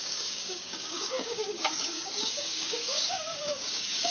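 A steady hiss, with faint voices in the background and one sharp click a little under two seconds in.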